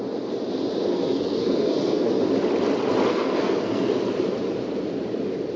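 A steady, rushing, water-like noise that fades in at the start and swells gently toward the middle before easing a little.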